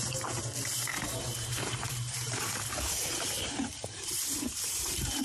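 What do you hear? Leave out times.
A pony close by at a metal fence, breathing and moving about faintly.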